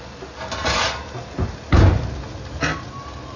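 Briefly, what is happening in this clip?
Kitchenware handled on a metal baking tray.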